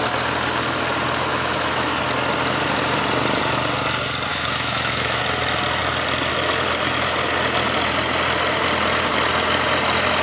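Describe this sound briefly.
Fiat 480 tractor's diesel engine running steadily under load as it works through a flooded rice paddy.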